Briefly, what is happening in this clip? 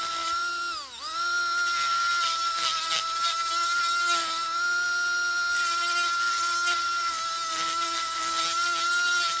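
Old Dremel 370 rotary tool running at high speed with a coarse spherical Saburr ball bit carving into pine knot, a steady thin whine.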